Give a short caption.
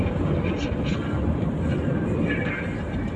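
Steady road and engine rumble heard inside the cabin of a moving Suzuki car.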